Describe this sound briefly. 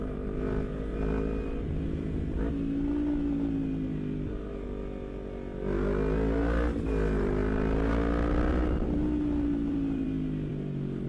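A 2014 Kawasaki Z250's parallel-twin engine, breathing through a Prospeed aftermarket exhaust, is ridden through traffic.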